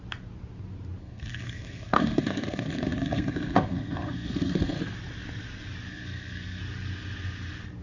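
HexBug Mouse robotic cat toy's small motor whirring as it runs, rattling and scraping while a cat paws at it, then cutting off abruptly about a second before the end.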